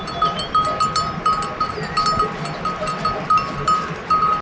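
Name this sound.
cowbell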